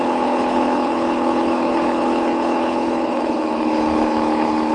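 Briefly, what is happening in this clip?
Dometic electric air pump running as it inflates an air tent's beams: a loud, steady motor hum whose pitch shifts in steps several times.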